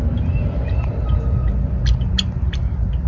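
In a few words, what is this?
oil draining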